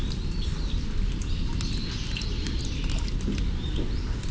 garden, Chishakuin temple, Kyoto - rain drops onto stones and rainwater
gardens sonority
veranda, wooden flour, steps
1 November 2014, 11:01